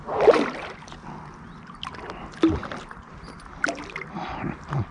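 A small perch splashing at the water surface as it is reeled in on a fishing line, a few short irregular splashes.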